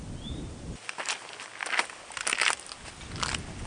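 Wind on the microphone for about a second, then a run of crunching footsteps on loose rhyolite rock and gravel.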